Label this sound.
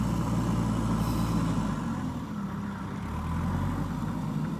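backhoe loader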